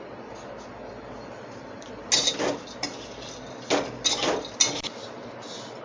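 A spatula stirring and scraping grated dry coconut around a metal kadhai as it roasts in a little oil: several short scrapes, the first about two seconds in, over a steady low background noise.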